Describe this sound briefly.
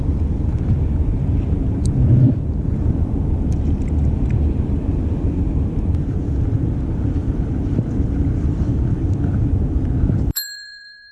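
Steady low rumble of wind and harbour background.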